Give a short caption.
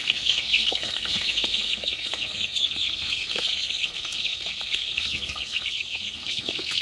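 A large brood of young country chicken chicks peeping together: a steady, dense chorus of many short, high, falling cheeps.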